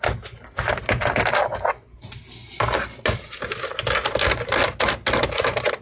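Rapid, irregular clicking and tapping of fingers and small parts against a laptop's plastic bottom case, pausing briefly about one and a half seconds in and again just before the end.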